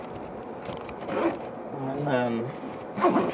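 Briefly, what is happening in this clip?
Small items being handled and packed on a wooden workbench: scraping, rubbing and a string of short knocks as metal tins are set down and the kit is pushed into a nylon pouch.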